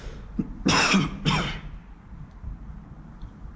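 A person coughing twice: once about half a second in and again about half a second later.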